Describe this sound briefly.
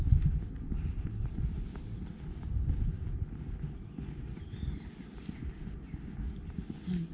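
Outdoor ambience: small birds chirping on and off over a steady low rumble, with a louder low thud late on.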